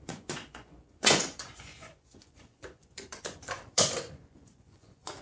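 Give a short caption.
Irregular knocks, clicks and scrapes as an old power steering high-pressure line, metal tubing joined to rubber hose, is pulled and worked up out of an engine bay, bumping against the surrounding parts.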